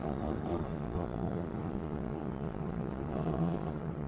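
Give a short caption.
Inside a moving TTC Flexity Outlook streetcar: a steady rumble of wheels on the rails with a low motor hum.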